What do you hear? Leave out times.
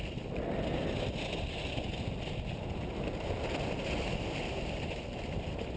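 Wind rushing over an action camera's microphone during a fast downhill ski run, with the skis sliding on packed snow.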